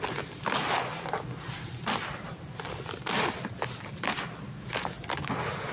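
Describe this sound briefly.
Dry red dirt crumbled by hand and dropped into a plastic basin: irregular gritty crunches and sharp cracks as clumps break, with longer rushing pours of falling powder.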